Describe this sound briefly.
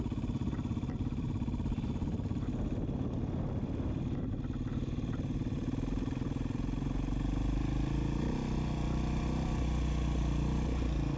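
Beta 500RR dirt bike's single-cylinder four-stroke engine running while being ridden. Its pitch rises and falls several times as the throttle opens and closes.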